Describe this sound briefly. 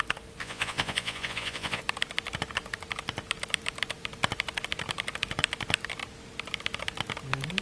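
Fast continuous typing on a stock GMMK Pro mechanical keyboard with unlubed Glorious Panda tactile switches: a dense, uneven run of key clacks with no break.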